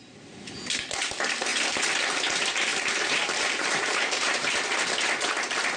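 Audience applauding: after a short lull, dense clapping from many hands starts about half a second in and holds steady.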